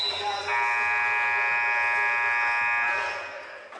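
Gymnasium scoreboard buzzer sounding: a loud, steady electric blare that starts at once, holds for about three seconds, then dies away in the hall's echo. It signals the end of a period, as the players leave the court.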